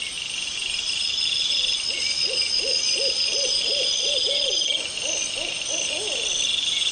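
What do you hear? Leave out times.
Night insects chirping in high, evenly repeating pulsed trills.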